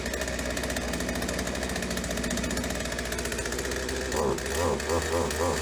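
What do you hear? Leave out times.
Snapper S1838 chainsaw's Poulan-built 42cc two-stroke engine running: a steady idle.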